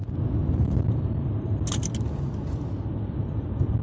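Car driving at road speed, heard from inside the cabin: a steady low rumble of engine and tyres that cuts in suddenly, with a brief cluster of sharp clicks about two seconds in.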